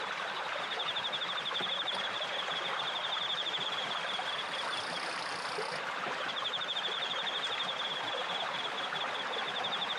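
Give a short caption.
Steady rush and splash of water from a turning wooden water wheel and its stream.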